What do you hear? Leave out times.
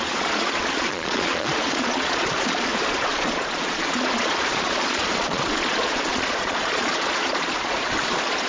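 Fast river current rushing and splashing through the shallows along the bank, a steady hiss of water.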